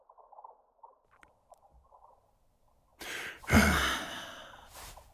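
A long breathy sigh about three seconds in, dropping in pitch as it fades. A faint, thin crackling runs underneath.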